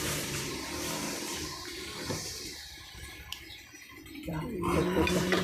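A few light clinks of cutlery and dishes on a serving tray, with low voices talking.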